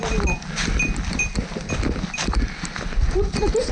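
Footsteps on a dry, leaf-covered dirt trail at a walking pace, an uneven run of soft crunches and knocks, with a voice trailing off in the first moment.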